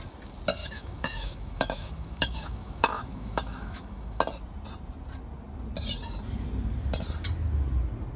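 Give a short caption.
Metal Chinese ladle scraping and clanking against a carbon steel wok as stir-fried food is scooped out, with hot food sizzling in the wok.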